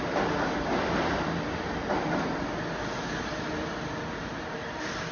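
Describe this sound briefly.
R68 subway train pulling out of the station and running past, its wheels knocking over the rail joints under a dense running noise. The sound fades steadily as the last car heads off into the tunnel.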